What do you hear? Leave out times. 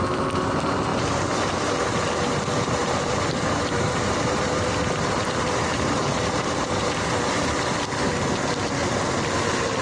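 Sur-Ron X electric dirt bike riding on a wet path.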